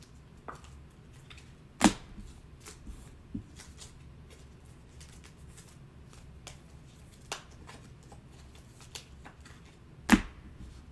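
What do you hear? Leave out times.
Sparse light clicks and taps, with three sharper knocks spread through, over a faint steady low hum.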